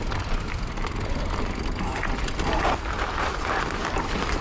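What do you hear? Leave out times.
Mountain bike riding down a rocky forest trail: tyre noise with the bike clattering over stones and roots in many small clicks and knocks.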